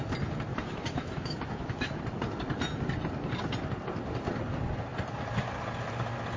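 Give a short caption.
Sugar cane train: loaded cane bins rolling past with a fast run of wheel clicks over the rail joints.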